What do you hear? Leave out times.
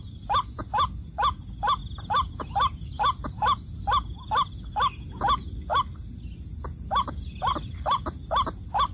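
White-breasted waterhen calls.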